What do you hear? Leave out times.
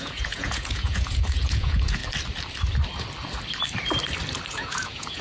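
Cats and rabbits eating together from bowls: steady small wet clicks of chewing and lapping.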